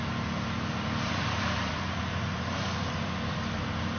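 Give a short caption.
A running engine's steady low hum, with a few faint brief scrapes over it.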